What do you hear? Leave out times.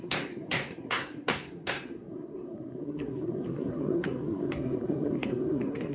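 Hand hammer striking a steel sheet over a round dishing tool held in a vise, forging it into a bowl.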